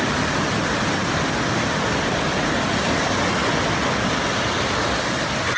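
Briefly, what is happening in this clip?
Ocean surf washing steadily through a narrow channel between rocks.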